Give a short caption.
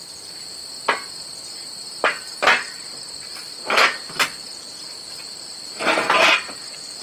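Steel frame rails and carriage bolts clanking as a cultipacker frame is fitted together by hand.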